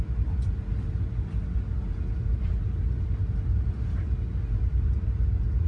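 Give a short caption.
Steady low rumble of a container ship under way, heard inside the bridge, with a steady hum and a few faint clicks.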